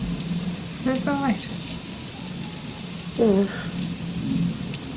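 Effervescent tablets fizzing in homemade oil-and-water lava lamps: a steady fizz of rising bubbles. Two short vocal sounds come about a second and about three and a half seconds in.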